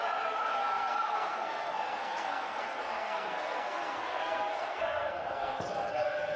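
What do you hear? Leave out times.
Futsal match play in a sports hall: the ball is struck and bounces on the court, with players shouting and spectators' voices echoing around the hall.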